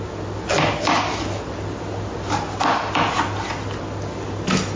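Kitchen knife chopping a red capsicum on a chopping board: about six sharp, irregular knocks of the blade against the board.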